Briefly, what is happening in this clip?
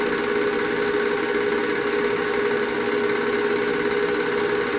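Steady mechanical whir of a running motor, with a constant whine that does not change.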